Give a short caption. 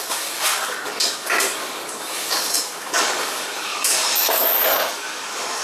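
Boxing gloves striking hanging punching bags made of plastic-wrapped stacked tyres, in an uneven series of about seven sharp hits.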